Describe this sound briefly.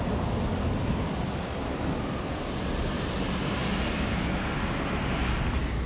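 Road traffic on a wet street.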